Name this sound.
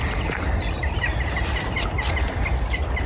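bird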